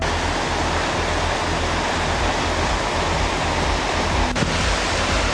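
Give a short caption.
Fast mountain creek rushing over rocks: a steady, even wash of whitewater noise.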